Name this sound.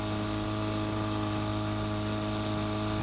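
outboard motor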